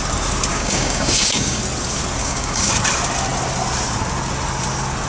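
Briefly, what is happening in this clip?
Engine of a 1956 Dodge Custom Royal Lancer running with a steady low hum, heard from inside the cabin.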